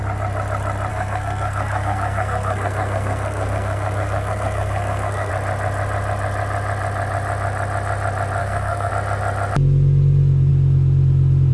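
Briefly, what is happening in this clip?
BMW E60 M5's 5.0-litre V10 idling steadily through a custom aftermarket exhaust, with no revving.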